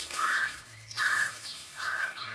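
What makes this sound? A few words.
bird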